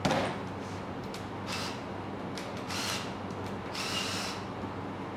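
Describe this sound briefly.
Metal rack uprights being handled on a workbench.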